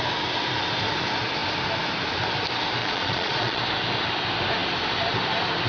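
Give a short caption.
Steady, even rushing noise inside the cockpit of a Bombardier Global 6000 taxiing, made by its Rolls-Royce BR710 turbofans at idle and the cockpit air supply, with a faint steady whine underneath.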